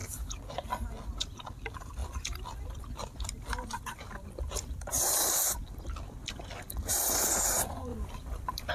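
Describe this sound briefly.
Close-miked eating: chewing and biting on grilled duck, with many small wet clicks and smacks.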